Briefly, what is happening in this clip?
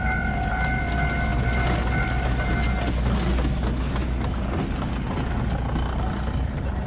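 Shay geared steam locomotive SL-31 running with steam hiss and rumble.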